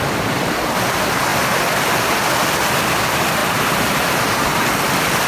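Steady rush of running water, an even hiss that keeps on without a break.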